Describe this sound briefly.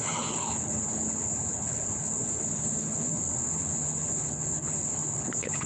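Steady, high-pitched chorus of insects buzzing without a break.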